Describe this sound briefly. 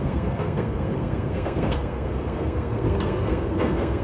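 Osaka Metro 24 series subway train with Hitachi IGBT-VVVF drive running at speed between stations, heard from inside the car: a steady rumble of wheels on rail with scattered clicks over rail joints.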